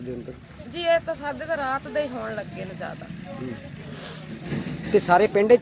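A person talking, with steady background noise in the pauses between phrases.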